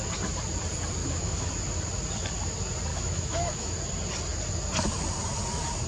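A steady, high-pitched insect drone over a low rumble, with a few faint short chirps and a soft knock about five seconds in.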